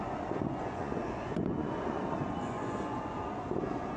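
Fireworks display: a continuous rumble of far-off bursts with a few sharper bangs, the loudest about a second in.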